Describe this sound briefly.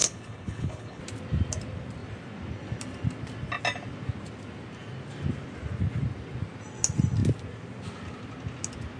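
Pruning shears snipping through small ficus twigs and leaves: repeated short, sharp clicks, irregularly spaced.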